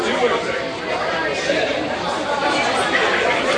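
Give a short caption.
Indistinct crowd chatter: many voices talking at once, with no single voice standing out.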